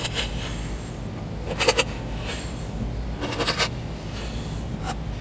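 Metal blade cutting through packed kinetic sand, the sand crunching and crackling as slices break away. Two louder crunching bursts, about two seconds in and just past the middle, with lighter crackles between them, over a steady low hum.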